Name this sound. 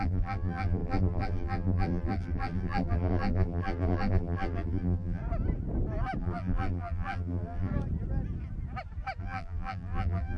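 goose call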